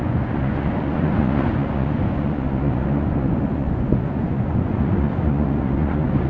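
Benbow's lava lake on Ambrym volcano boiling violently: a steady low rumbling noise, with a few sharp pops near the end.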